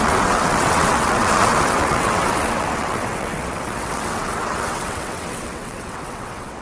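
Wind blowing in slow, even swells, gradually fading out toward the end.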